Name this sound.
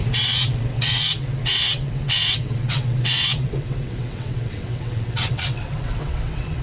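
shrike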